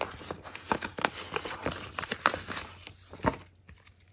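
Paper wrapping being torn open and crinkled by hand: a quick run of rips and crackles for about three and a half seconds, ending in one sharper snap.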